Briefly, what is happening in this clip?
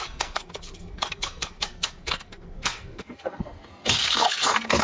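A car tyre rolling over and crushing plastic toys and packets: a quick run of sharp cracks and crunches over a low engine rumble.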